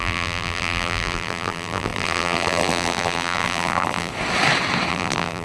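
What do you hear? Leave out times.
Skis carving and scraping across packed snow as a skier turns past.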